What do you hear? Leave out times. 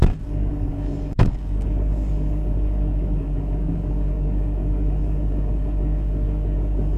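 Rally car engine idling, heard from inside the cabin.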